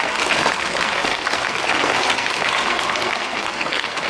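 Middle-school audience applauding: a dense, steady clapping of many hands.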